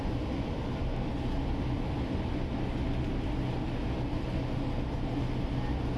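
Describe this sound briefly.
Steady running noise inside an MTR Tung Chung Line train carriage travelling at speed.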